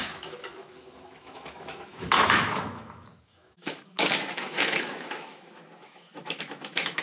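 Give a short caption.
A handboard's deck and wheels clacking and landing on a wooden tabletop.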